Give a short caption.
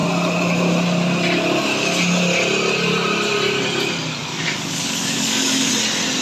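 Motor traffic on a rain-wet road.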